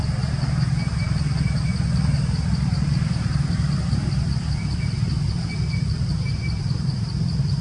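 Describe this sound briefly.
Steady outdoor background noise: a low rumble, a continuous high-pitched whine, and faint short chirps now and then.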